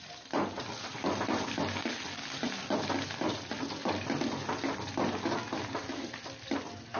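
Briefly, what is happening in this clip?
Chopped onion and green chilli sizzling in hot oil in an aluminium kadai, with a steel ladle scraping and knocking against the pan as they are stirred.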